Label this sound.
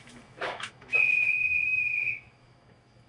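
whistle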